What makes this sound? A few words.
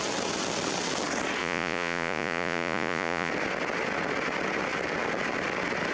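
rain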